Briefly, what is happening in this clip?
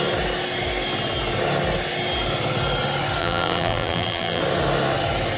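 Electric hand mixer running steadily, its beaters churning through thick cake batter in a glass bowl.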